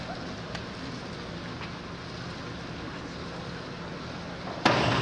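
Steady hum of an indoor pool hall, then near the end a sudden loud splash as a diver enters the water off the springboard.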